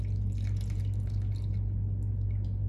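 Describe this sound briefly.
Lemon juice trickling and dripping through a small mesh strainer into a bowl of batter, strained to hold back the seeds.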